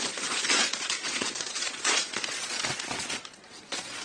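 A clear plastic bag of yarn skeins crinkling as it is handled. The crackling is dense for about three seconds, then quieter near the end.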